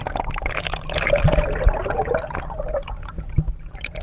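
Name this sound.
water splashing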